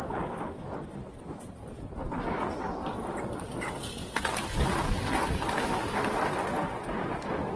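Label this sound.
wind noise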